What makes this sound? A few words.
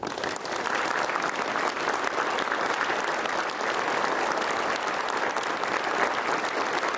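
audience applause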